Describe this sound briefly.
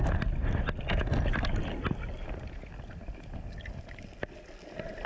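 Muffled water rushing and gurgling heard underwater through a GoPro's waterproof housing as the snorkeler swims, with scattered sharp clicks.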